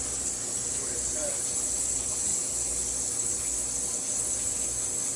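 Wire EDM machine cutting steel: a steady high hiss from the cut, where the wire sparks into the workpiece under flushing water, over a steady machine hum.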